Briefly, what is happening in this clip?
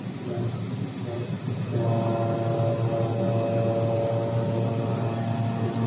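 Multi-layer fabric CNC cutting machine running: a steady low hum with a motor whine on top.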